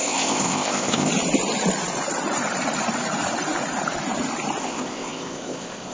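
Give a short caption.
Small mountain stream rushing over rocks, fading steadily as it is left behind, with a steady high-pitched chorus of insects.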